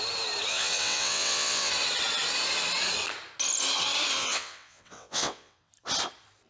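Cordless drill boring a 5/32-inch pilot hole into a wooden plank: the motor runs steadily for about three seconds with its pitch wavering under load, then a shorter, louder run follows a second later. A few brief knocks come near the end.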